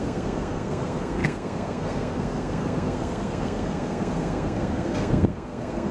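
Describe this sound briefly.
81-740 Rusich metro train braking into a station.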